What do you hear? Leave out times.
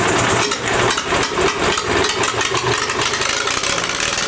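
Two-cylinder Wisconsin THD engine running away with its throttle control off.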